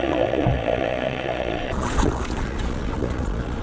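Muffled water rush with a steady hum, heard through an underwater camera. About halfway through it cuts to a brighter rush of wind and water from a small fishing boat.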